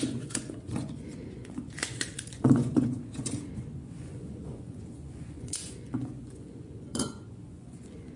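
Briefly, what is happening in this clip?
Green peppers being sliced by hand with a knife over a plastic food-processor bowl: scattered, irregular crisp cuts and snaps, with pieces dropping into the bowl.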